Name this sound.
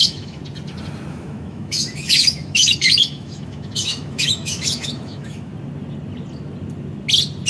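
lovebird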